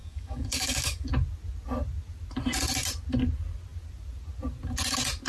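Socket ratchet clicking in three short bursts about two seconds apart as it is worked back and forth, snugging down a rifle's action screw. A low thump near the end.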